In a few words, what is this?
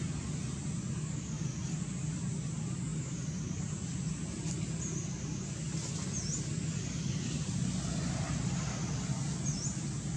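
vehicle engine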